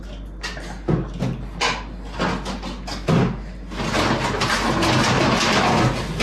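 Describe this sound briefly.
Knocks and clatter of things being handled.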